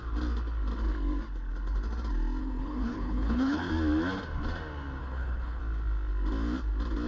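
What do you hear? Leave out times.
Dirt bike engine revving up and down again and again as it is ridden hard on a race course.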